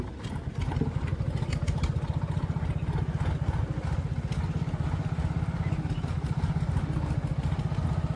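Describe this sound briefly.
Tractor diesel engines running steadily as Sonalika tractors drive along a dirt farm track.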